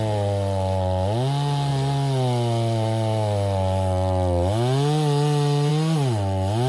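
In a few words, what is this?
chainsaw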